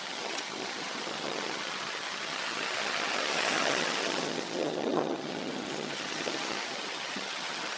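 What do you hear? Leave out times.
Small waves breaking and washing up a sandy beach: a steady wash of surf that swells with each wave.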